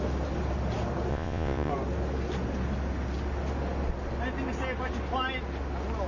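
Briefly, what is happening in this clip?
Steady low rumble of vehicles on the street, with indistinct voices now and then and a couple of sharp clicks late on.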